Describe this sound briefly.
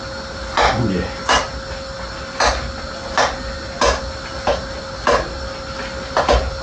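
Metal spoon knocking against a steel karahi while breaking up and mashing softened tomatoes in the chicken.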